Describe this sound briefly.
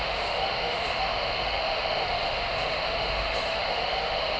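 Steady hiss of receiver static from a Voyage CB radio tuned to channel 22 (27.225 MHz), the squelch open and no station transmitting.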